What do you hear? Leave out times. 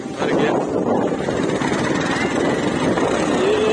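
Wind rushing over the microphone of a moving motorcycle, with the engine running underneath.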